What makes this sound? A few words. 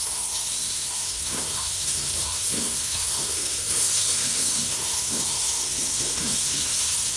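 sizzling steak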